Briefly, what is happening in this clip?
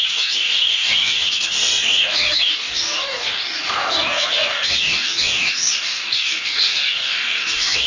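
A flock of caged budgerigars and Java sparrows chattering, with many overlapping short, high chirps throughout.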